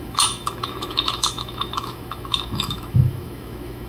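Small decorative pumpkins clicking and clinking against each other and the glass jar as they are picked out by hand: one sharper clink about half a second in, then a string of light, faint taps.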